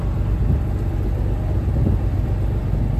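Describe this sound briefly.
Steady low rumble aboard a fishing boat on the water.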